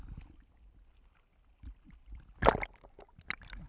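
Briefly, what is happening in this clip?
Seawater sloshing and splashing against a waterproof camera housing as it bobs at the surface, dipping in and out of the waves. The sound comes in irregular splashy bursts, muffled through the housing, with quieter stretches between.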